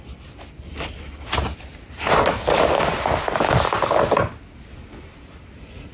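Paper rustling as a page of an instruction booklet is turned and pressed flat by hand: a crackly run of about two seconds starting about two and a half seconds in.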